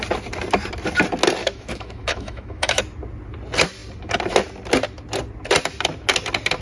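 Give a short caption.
A large plastic toy ambulance handled in a cardboard box: scattered plastic clicks, knocks and rattles, with rubbing and scraping against the cardboard.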